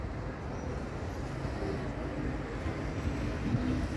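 Steady low rumble of outdoor background noise, with no distinct event standing out.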